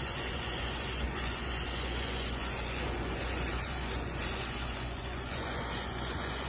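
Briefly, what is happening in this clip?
A steady hiss.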